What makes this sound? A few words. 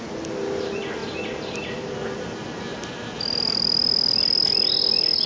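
cricket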